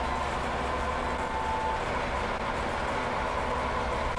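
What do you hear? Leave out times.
Scania OmniCity single-deck bus heard from inside the saloon while running at speed: a steady engine drone and road rumble, with a high whine that comes and goes.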